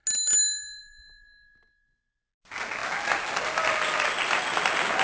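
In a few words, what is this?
applause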